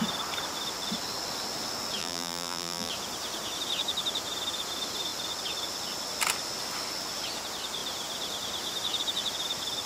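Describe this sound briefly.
Crickets calling faintly in an autumn field.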